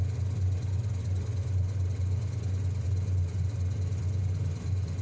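Lapidary trim saw running with a steady low motor hum, cutting in abruptly just after the start.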